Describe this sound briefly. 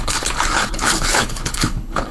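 Packaging of a sealed Topps Finest trading-card mini-box crinkling and tearing as hands open it and pull out the packs: a run of short rustles and rips.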